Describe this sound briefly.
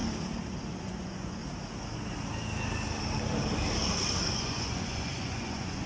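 Road traffic.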